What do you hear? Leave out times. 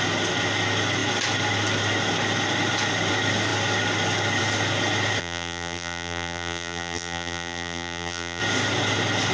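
Steady hum of a running machine or motor, with a handful of short sharp clicks or knocks scattered through it.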